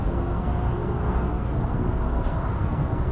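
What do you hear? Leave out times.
Honda ADV150 scooter's single-cylinder engine running steadily while riding at speed, heard under heavy, steady wind and road noise.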